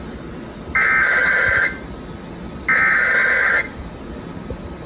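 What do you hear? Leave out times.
Emergency Alert System Required Weekly Test data bursts coming from an FM radio's speaker.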